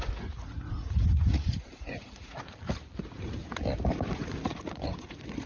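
A water-filled plastic fish bag being handled and untied: crinkling plastic and small clicks, with a louder low rumble lasting under a second about a second in.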